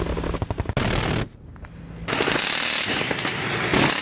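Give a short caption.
Rapid automatic gunfire and heavy military machinery, cut together from several clips, with the sound changing abruptly at each cut.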